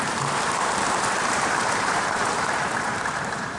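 Audience applause: an even, steady clapping that thins slightly near the end.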